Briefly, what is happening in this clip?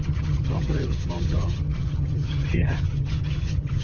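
Boat engine running with a steady low rumble, under hiss and scattered thumps from wind on the microphone.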